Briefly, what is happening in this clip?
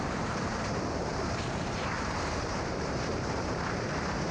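Honda Supra GTR 150 Fi motorcycle running flat out in sixth gear at about 105 km/h: a loud, steady mix of the single-cylinder engine and rushing wind on the microphone.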